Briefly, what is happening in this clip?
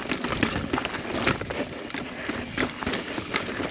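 Transition Spire mountain bike riding along a dirt trail: steady rush of tyre and wind noise with frequent clicks and rattles from the bike over rough ground.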